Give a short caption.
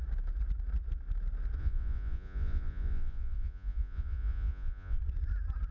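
Luge cart rolling fast down a concrete track, its wheels rumbling and rattling with frequent small clicks, under heavy wind buffeting on a head-mounted camera's microphone.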